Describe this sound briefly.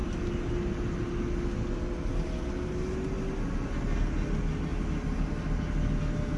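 Tractor engine running steadily, heard from inside the cab as the tractor crawls along, its note drifting slowly.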